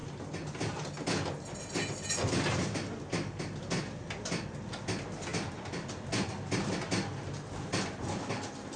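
Cargo rattling and clanking in the back of a moving van, with many irregular knocks over the low rumble of the ride.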